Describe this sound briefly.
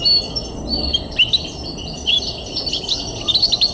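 European greenfinch singing.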